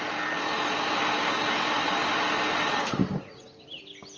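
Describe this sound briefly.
Birds chirping and twittering in the background.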